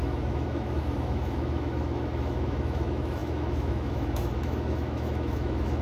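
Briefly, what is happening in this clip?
Shaving brush working soft soap lather onto a face, faint bristly strokes over a steady low hum of room noise.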